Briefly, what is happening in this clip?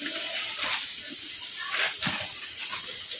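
Hand wire whisk beating curd in a steel bowl.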